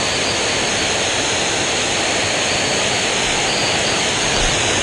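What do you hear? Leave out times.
Steady rush of water pouring over a dam, with a few faint knocks.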